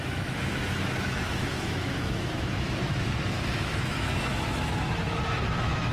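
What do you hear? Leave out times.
Airbus A330 jet engines at take-off power through the take-off roll and lift-off: a loud, steady rush of engine noise with a faint high whine.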